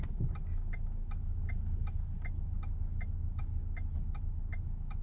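Car turn-signal indicator ticking in an even tick-tock rhythm over the low, steady hum of the engine inside the cabin.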